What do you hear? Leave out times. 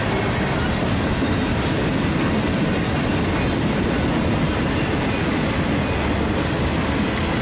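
Freight cars of a passing manifest train, covered hoppers and boxcars, rolling by close at hand: a loud, steady rumble and clatter of steel wheels on the rails.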